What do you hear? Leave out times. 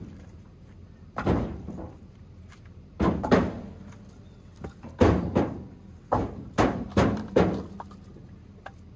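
Split firewood being stacked by hand.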